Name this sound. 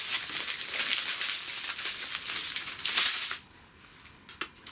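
plastic bag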